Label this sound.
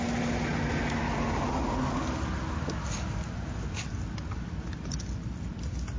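vehicle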